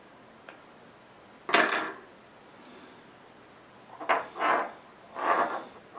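Hands handling monofilament fishing line on a wooden desk: a faint click, then a louder, short scraping rustle about two seconds in, followed by a run of short rubbing scrapes as the line is pulled out.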